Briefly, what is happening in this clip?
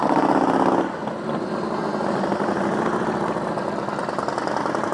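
Big cruiser motorcycles passing close by one after another, each engine swelling and rising in pitch as the bike accelerates away from the turn.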